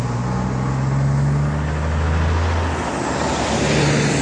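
Heavy diesel engines running with a steady low drone that shifts pitch about halfway through. The hiss of a road vehicle passing swells near the end.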